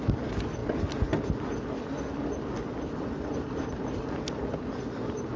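Urban Terrain Beast fat bike ridden hard along a road, heard from a phone in the rider's jacket pocket. There is a steady rumble of the wide tyres and the moving bike with fabric rustle, and a few knocks in the first second and a half.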